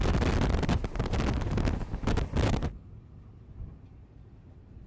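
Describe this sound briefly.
Indian express passenger train running at speed, heard from an open coach window: wheel and rail noise with wind buffeting the microphone.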